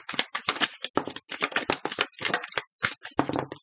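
A hand-held deck of small paper cards being shuffled: a rapid, irregular run of papery snaps and rustles as the cards slide and slap together.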